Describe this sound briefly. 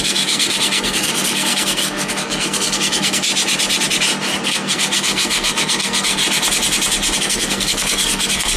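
Coarse sandpaper rubbed by hand over puttied seams on a plastic model kit's hull, in quick continuous strokes.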